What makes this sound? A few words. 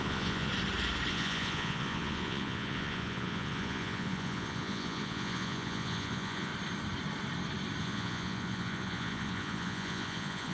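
helicopter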